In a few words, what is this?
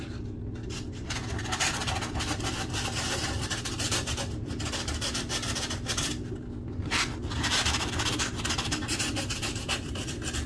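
scraper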